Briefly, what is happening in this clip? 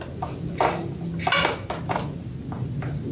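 Scattered light clicks and taps of small metal parts being handled as a cable end is fitted into the carburetor linkage of a Honda UMR435T four-stroke brush cutter.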